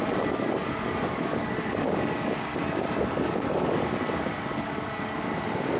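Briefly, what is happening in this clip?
Caterpillar 320D hydraulic excavator's diesel engine running steadily with a thin whine as the machine digs.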